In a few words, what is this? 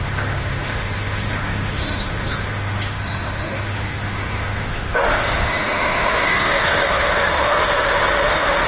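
hiss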